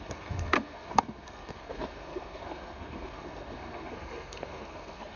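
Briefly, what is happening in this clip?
A shallow rocky stream runs steadily over stones. Several sharp knocks and splashes come through it as fish are tipped from a hand net into a plastic bucket and handled there.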